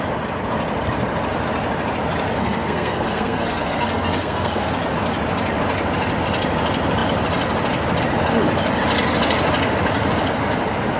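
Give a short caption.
Diesel locomotive engine running as the locomotive approaches slowly at low speed, steadily growing louder as it draws near.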